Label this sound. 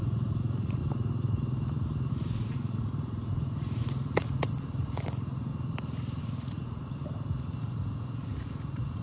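motor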